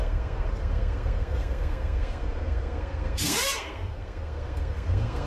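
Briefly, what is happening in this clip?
Big old air compressor running with a steady, wavering hum.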